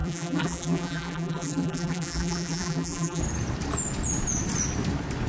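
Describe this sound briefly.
Hummingbirds chipping and giving short squeaky twitters at feeders.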